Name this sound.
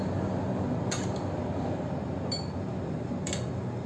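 spoon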